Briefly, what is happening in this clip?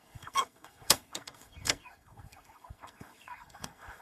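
Meat chickens clucking in short, scattered calls.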